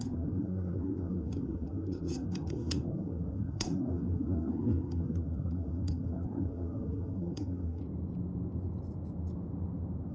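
Metal lightsaber hilt parts clicking and tapping against each other as they are handled and fitted together, a few scattered clicks with a sharper one about halfway, over a steady low hum.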